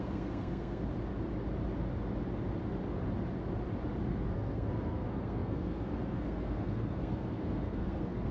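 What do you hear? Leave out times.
Steady wind noise on the microphone over the rush of the open sea, with a constant low hum from the cargo ship's engine underneath.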